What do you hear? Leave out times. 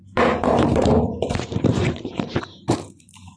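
Partly filled plastic water bottle being flipped, knocking onto a table and a roll of packing tape.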